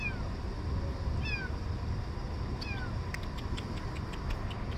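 A little kitten stuck in a car's engine bay, mewing repeatedly in high-pitched calls that each fall in pitch, four of them about every second and a half. A few faint clicks come between the third and fourth.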